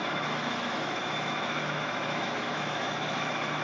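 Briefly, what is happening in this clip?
Shopsmith running steadily as a lathe, spinning a stainless steel rod for polishing: an even motor hum with a thin high whine on top.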